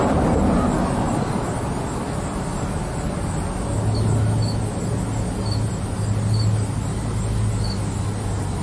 Recorded with Zoom IQ7 and IPhone SE2020 and then trimmed and volume adjusted from larger file with Goldwave on the PC. On a lazy breezy Saturday on the front porch in Atchison KS. Neighbor kids from the nextdoor apartment play in their entryway. Bugs, crickets and anual cicadas active during most of the day are heard, along with some birds toward the end. A few cars go by on what is a pretty busy street during the week. Occasionally the thin-walled square metal down-spout bangs the porch rail near me in a wind that occasionally comes gusting around the house.